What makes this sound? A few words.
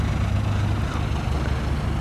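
airplane engine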